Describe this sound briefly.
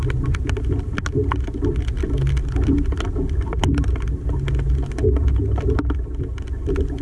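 Heavy rain: many sharp, close raindrop hits scattered over a steady low rumble of wind on the microphone.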